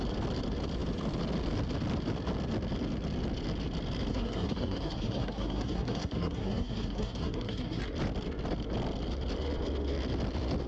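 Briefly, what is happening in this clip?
Steady outdoor noise of road traffic with wind on the microphone, and now and then a passing vehicle's engine note sliding up or down.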